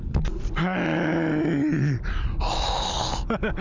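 A few clicks, then a man's voice holding one long, groan-like tone that drops in pitch as it ends, followed by a short hiss.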